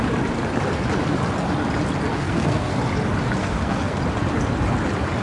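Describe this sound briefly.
Steady rain with water trickling and running off, an even wash with scattered small drop ticks.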